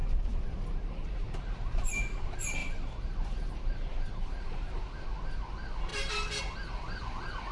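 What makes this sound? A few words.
siren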